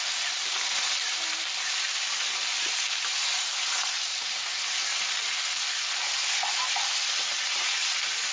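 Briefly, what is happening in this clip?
Raw chicken pieces hit hot oil in a wok and start sizzling loudly all at once.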